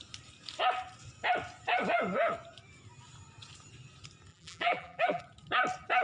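Black German shepherd puppy barking in short, high yips that drop in pitch: one at the start, one about half a second in, a quick run of three or four, a pause, then four more near the end.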